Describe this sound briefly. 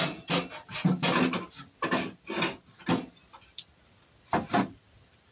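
Plastering trowel scraping plaster across a surface.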